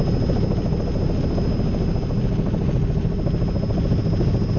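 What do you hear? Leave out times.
Robinson R66 helicopter in flight heard from inside the cabin: a loud, steady mix of rotor and turbine noise with a thin high whine on top.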